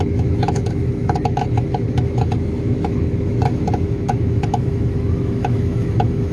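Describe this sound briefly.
Popcorn popping in the kettle of a popcorn machine: quick, irregular pops and clicks over a steady low hum.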